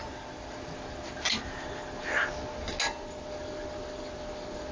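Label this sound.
amplifier controls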